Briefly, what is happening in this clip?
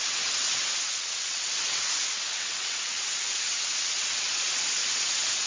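Tin-plate toy car parts being handled, with light metal clicks and rattles.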